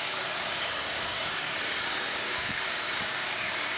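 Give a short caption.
Electric drill spinning a wire brush against metal, scrubbing steadily.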